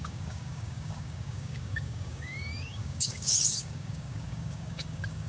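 Baby macaque squeaking: a thin rising squeak about two and a half seconds in, then a louder, shrill squeal lasting about half a second, over a steady low rumble.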